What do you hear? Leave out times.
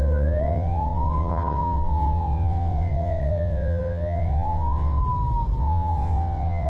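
Korean 119 ambulance siren wailing.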